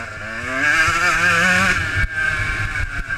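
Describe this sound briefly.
Motocross bike engine revving up and dropping back over and over as it accelerates and shifts along a rough dirt trail.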